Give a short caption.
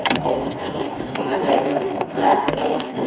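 Water rushing and splashing along the hull of a Fireball racing dinghy sailing fast through chop, with frequent sharp slaps and knocks as the hull hits the waves.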